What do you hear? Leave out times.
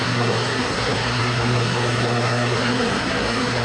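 Steady room tone.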